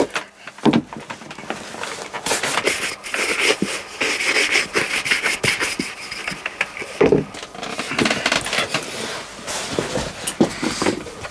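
Leather shoes and boots being handled and set down on a wooden shelf: scattered knocks and clicks with rustling in between.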